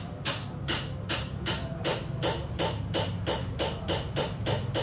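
Rapid, even tapping on the cast aluminium nose housing of a PS120 starter motor during reassembly: about fourteen strikes at nearly three a second, stopping shortly before the end.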